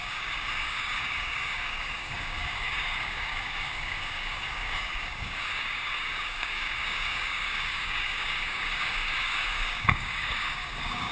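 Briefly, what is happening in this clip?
Steady rush of wind and water spray from a kiteboard skimming fast across the water, picked up by the rider's action camera.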